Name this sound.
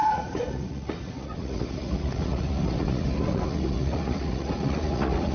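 train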